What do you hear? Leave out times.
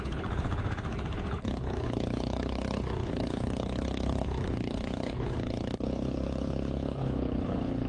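Motorized outrigger boat's engine running steadily under way, loud and continuous, with a rush of wind and water behind it.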